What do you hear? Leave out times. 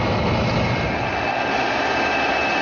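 McDonnell Douglas DC-10 air tanker's jet engines running while taxiing: a steady high whine with several held tones over a deep rumble.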